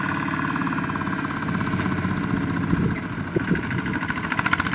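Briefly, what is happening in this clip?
Two-wheel walking tractor's single-cylinder diesel engine running steadily while it tows a trailer loaded with rice sacks.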